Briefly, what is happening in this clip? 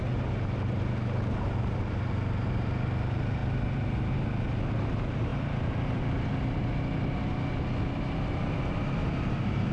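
An engine running steadily.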